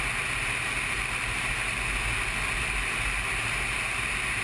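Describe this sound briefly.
Sport motorcycle cruising at a steady highway speed: wind rushing over the microphone with the engine running steadily beneath it, no change in pace.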